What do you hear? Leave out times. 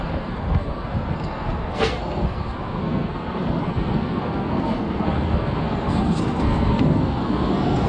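City street traffic noise.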